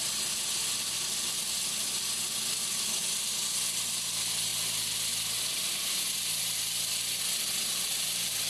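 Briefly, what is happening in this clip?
Engine of a road-work machine running steadily.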